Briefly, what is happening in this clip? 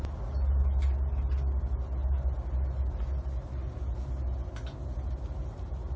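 Domestic cat purring while being stroked: a low, steady rumble that swells and eases slightly with its breathing.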